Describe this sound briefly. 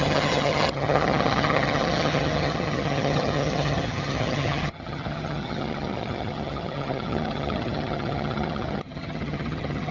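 Helicopter in flight: a steady rotor and engine noise with a rapid blade chop.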